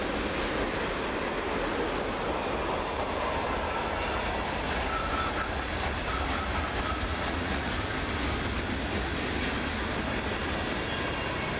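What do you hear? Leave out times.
Freight train's tank cars and covered hopper cars rolling past close by, steel wheels running continuously on the rails, with faint steady squealing tones from the wheels.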